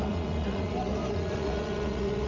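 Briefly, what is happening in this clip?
Steady machinery drone from a ship's hydraulic steering gear and its pump running, a constant low hum with a few higher tones over a rumble.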